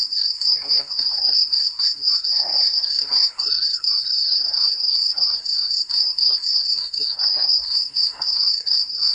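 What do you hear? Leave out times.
Chorus of crickets: a loud, continuous high trill pulsing rapidly.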